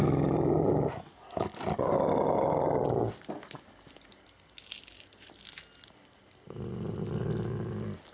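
Labrador growling low in three long, rough rumbles: two close together at the start and one more about six seconds in.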